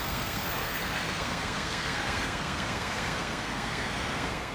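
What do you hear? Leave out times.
A 300 series Shinkansen passing at speed.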